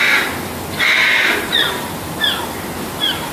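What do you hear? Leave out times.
A flock of crow-family birds cawing in repeated harsh bouts.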